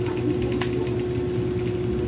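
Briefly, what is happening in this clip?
A few sharp plastic clicks from a laptop's battery latch being slid and its battery pack being pulled out, over a steady background hum.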